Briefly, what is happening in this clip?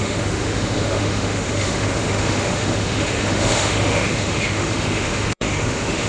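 Outdoor ambience.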